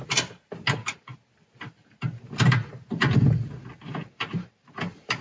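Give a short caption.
Irregular rustling, scraping and clicking as hands work seat-belt webbing and hardware against a car's plastic interior side trim, in short bursts with brief pauses between them.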